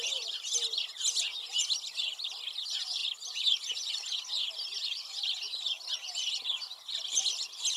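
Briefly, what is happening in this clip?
House sparrows chirping: many short calls overlap in a dense, continuous chatter.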